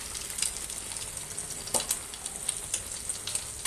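Egg-and-milk-soaked bread slices sizzling in melted fat on a hot dosa tawa: a steady fine crackle, with a few light clicks at the start, about two seconds in and near the end.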